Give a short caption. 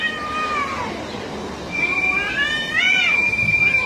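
Two cats yowling at each other in a territorial standoff: long, wavering caterwauls that glide up and down in pitch.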